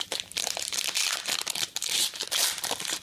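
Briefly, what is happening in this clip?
A foil trading-card pack is torn open by hand.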